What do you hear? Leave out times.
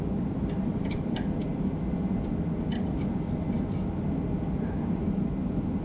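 A steady droning hum, with about ten faint, short metallic clicks scattered over it as needle-nose pliers work old heli-coil thread inserts out of the radiator's bolt holes.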